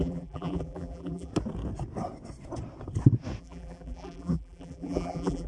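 Irregular plastic knocks, clicks and scraping as a cabin air filter is pushed and worked into its housing under the dashboard.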